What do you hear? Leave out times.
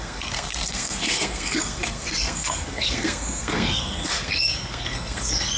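Mostly quiet: a few faint clicks and scrapes of a knife and fork in a foam takeaway container, with soft chewing.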